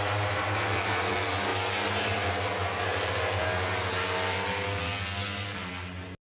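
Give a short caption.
Several MotoGP racing motorcycles' engines running at high revs as the pack passes, the pitch of their engines sliding up and down together.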